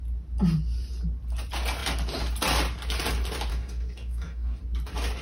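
Plastic crisp packet crinkling and crackling as it is handled, in irregular rustling bursts from about half a second in.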